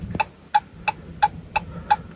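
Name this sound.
turn-signal flasher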